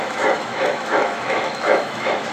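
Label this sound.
model train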